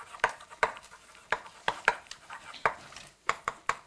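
Chalk writing on a blackboard: a string of sharp, irregular taps and short scratches, about three a second, as a word is written out stroke by stroke.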